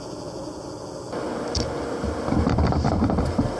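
A faint steady hum, then about a second and a half of low rumbling and knocks from a handheld camera being moved.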